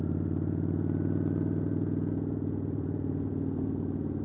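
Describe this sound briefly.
Kawasaki Vulcan 900 V-twin motorcycle engine running at road speed.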